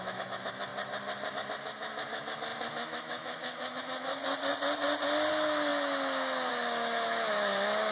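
Diesel pickup truck engine at full throttle at a truck pull, pulling a weight-transfer sled. For about six seconds it runs with an even, quick pulsing that grows louder. Then it gets louder and a rising-then-falling drone sets in as the engine pulls down under the sled's load, ending in a wavering steady tone.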